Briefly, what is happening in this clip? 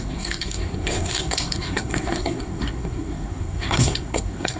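Small, faint clicks and clinks of a stainless-steel snap hook on a phone lanyard strap being handled and clipped onto a phone case's attachment loop.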